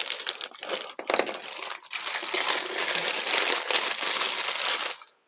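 Thin clear plastic bags crinkling as they are handled and opened, with the plastic funnel adapters inside shifting about. The crinkling stops a little before the end.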